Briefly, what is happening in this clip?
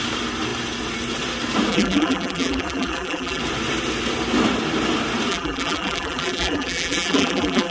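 Dafeng DF21A vegetable cutter running steadily while it chops carrots into fine bits.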